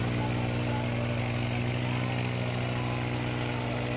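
Diesel engines of a Swaraj 855 XM and an old Eicher 5660 tractor running together in a steady, loud drone as the two strain against each other, coupled back to back in a tug-of-war pull.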